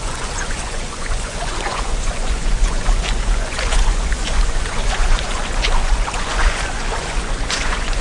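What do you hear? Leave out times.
Steady outdoor water sound, like water lapping or trickling, with many small scattered clicks and crackles and a steady low rumble underneath.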